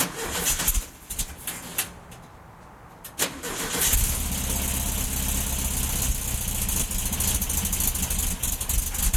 1970 VW Bug Engine Starting Sputtering 01
Using a Zoom H2n to record the sound of my 1970 VW Beetle as I started it.
motor, Bug, starter, old, Beetle, engine